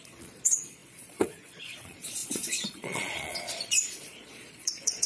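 Small caged birds, lovebirds and budgerigars, chirping and squeaking in rapid high notes that crowd together in the last second. Scattered sharp clicks and knocks from the cage or nest box come between them.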